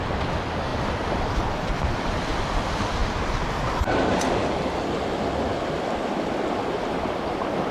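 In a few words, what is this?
creek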